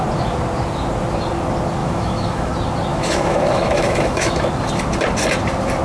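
Kittens scuffling and wrestling on grass beside a plastic toy: a cluster of rustles and light knocks starting about two and a half seconds in and lasting a couple of seconds, over a steady low outdoor rumble with faint bird chirps.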